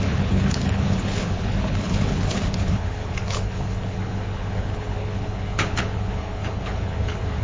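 Steady low machine-like hum with a handful of sharp clicks and light knocks scattered through; part of the hum drops out about two and a half seconds in.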